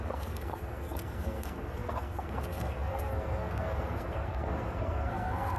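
Chickens clucking in repeated short calls, with one longer drawn-out call near the end.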